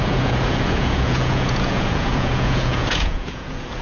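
Street traffic noise and a taxi's idling engine hum, then a car door slammed shut about three seconds in. After the slam the outside noise drops to the muffled quiet of the cabin, and a lighter click comes about a second later.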